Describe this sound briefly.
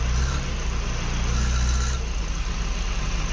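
Diesel engine of a JCB 3DX backhoe loader running steadily, heard from inside its cab.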